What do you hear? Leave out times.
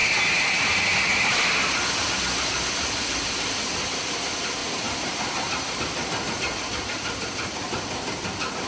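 A MAN B&W two-stroke diesel engine starting.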